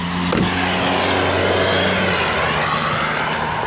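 A sharp knock about half a second in, then the steady noise of a car on the road, swelling slightly and easing off as it goes by.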